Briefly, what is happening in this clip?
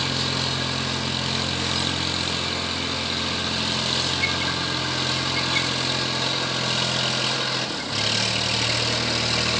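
Massey Ferguson 1035 DI tractor's three-cylinder diesel engine running steadily under load while pulling a puddler through a flooded field.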